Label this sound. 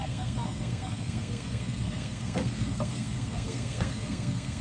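frying meat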